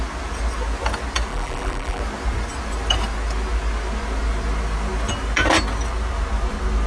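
A few light clicks of a machined aluminum cam wheel being handled, then, about five and a half seconds in, a short double clink as it is set down on the wooden workbench, over a steady low hum.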